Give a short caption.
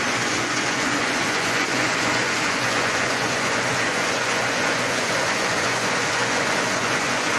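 Heavy rain falling steadily on corrugated metal roofs and foliage, with runoff pouring off a roof edge.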